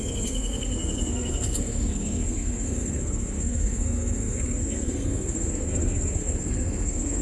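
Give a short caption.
Steady high-pitched drone of insects, such as crickets, over a low rumble like wind on the microphone.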